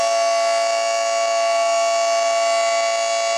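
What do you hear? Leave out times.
Federal Signal 2T22 dual-tone rotating outdoor warning siren sounding a loud, steady chord that holds its pitch throughout.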